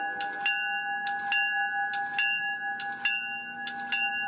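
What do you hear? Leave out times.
NJ Transit commuter train passing.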